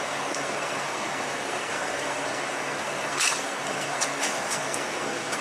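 Steady background hiss, with one sharp click about three seconds in and a few faint ticks after it.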